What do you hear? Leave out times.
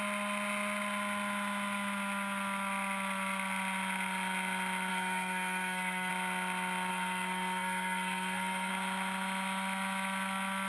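ASP 61 two-stroke glow engine of an RC plane running at high throttle, heard up close from just behind it.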